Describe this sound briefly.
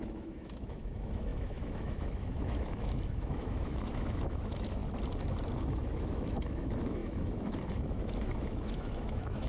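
Mountain bike descending a dirt trail: wind buffets the microphone while the tyres run over the ground and the bike rattles with many small clicks and knocks.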